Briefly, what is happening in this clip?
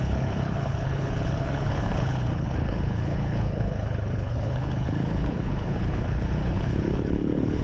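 Yamaha Raptor 700 quad's single-cylinder four-stroke engine running as it is ridden along a dirt trail, the revs rising and falling.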